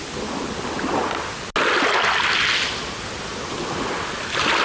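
Small waves washing in: a soft hiss of water that swells about two seconds in and again near the end.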